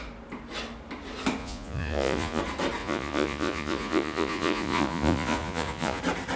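A small hand tool scraping back and forth along the edge of a wooden floorboard where it meets the wall, raking debris out of the gap. The quick, even strokes start about one and a half seconds in.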